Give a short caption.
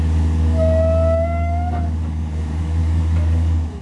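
Haulotte HA12PX articulated boom lift's engine running steadily while the boom is worked.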